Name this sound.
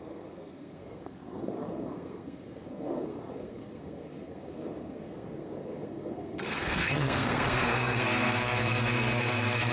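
drone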